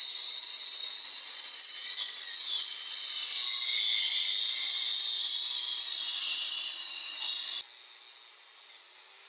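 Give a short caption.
Corded angle grinder working on the forklift's steel bodywork.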